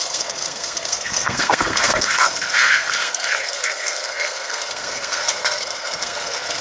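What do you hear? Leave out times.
Pedal-powered rail trolley (draisine) rolling along an old railway track: a steady rattle of steel wheels on the rails.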